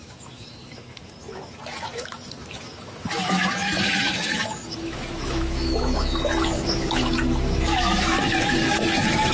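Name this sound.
water pouring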